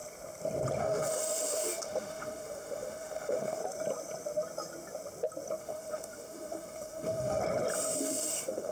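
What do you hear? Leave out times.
Scuba diver breathing through a regulator underwater.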